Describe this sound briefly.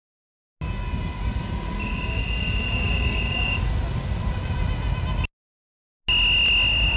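Noise of a street vehicle caravan: engine and traffic rumble under long, steady high-pitched tones.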